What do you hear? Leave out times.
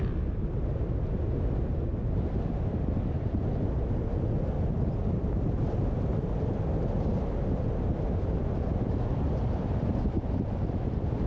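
Steady road and wind noise from a car being driven: a continuous low rumble with wind buffeting the microphone.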